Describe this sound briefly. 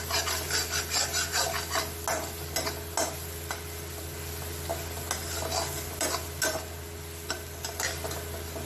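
Metal spatula scraping and stirring onion-garlic paste as it fries in an aluminium kadhai, the paste being cooked until it changes colour.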